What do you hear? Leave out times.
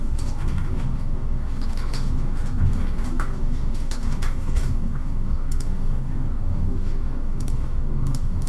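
Computer keyboard typing and clicking.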